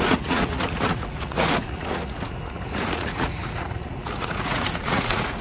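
Bags rustling and crinkling as they are handled, in a quick run of short, uneven noisy bursts.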